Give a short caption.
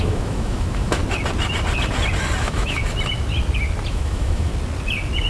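Songbirds chirping in short phrases now and then over a steady low outdoor rumble.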